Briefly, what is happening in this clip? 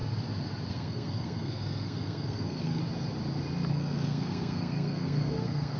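Steady chorus of forest insects, a continuous high-pitched buzz, over a faint low rumble.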